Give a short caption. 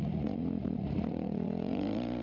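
Dirt bike engine heard close up from the rider's helmet, revving up and dropping back over and over as the bike accelerates, shifts and slows around a motocross track.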